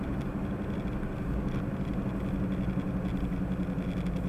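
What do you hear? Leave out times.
Car engine and tyre noise heard from inside the cabin while driving on a wet road.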